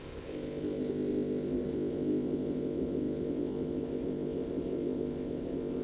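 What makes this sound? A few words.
rushing noise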